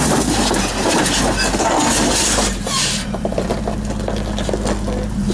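Solid-axle-swapped 2001 Nissan Xterra crawling over a rock ledge: the engine runs low and steady while the tyres crunch and click over rock and loose gravel. The crunching is heaviest in the first half.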